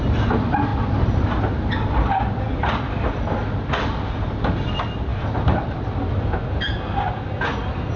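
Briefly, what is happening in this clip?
Z3-class tram rolling slowly over a portable crossover laid on top of the existing track: a steady low rumble with irregular metallic clanks and knocks as the wheels cross the temporary rail joints and frogs, and a few short squeaks of the wheels.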